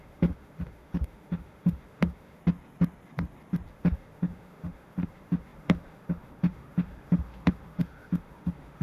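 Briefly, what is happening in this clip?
Hammer blows on a large rubber tractor tire.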